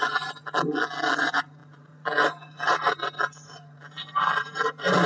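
Pages of a book and loose papers being leafed through and shuffled near a microphone, in irregular rustling, scraping bursts, the loudest just before the end. A steady low hum runs underneath.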